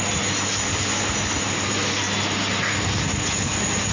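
A steady rushing noise with a low hum underneath, even throughout with no distinct knocks or clicks.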